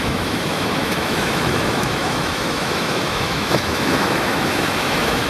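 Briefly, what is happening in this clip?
Small waves breaking and washing up a sandy beach.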